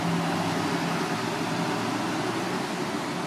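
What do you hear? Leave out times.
Steady street ambience: a continuous wash of traffic noise.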